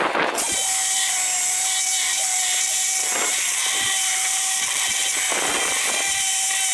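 A power tool runs steadily for about six seconds with a steady whine over a hiss. It starts about half a second in and cuts off shortly before the end.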